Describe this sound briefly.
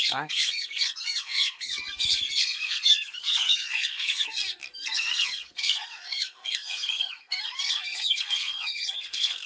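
A flock of Indian ringneck parakeets squawking and chattering nonstop, many shrill calls overlapping.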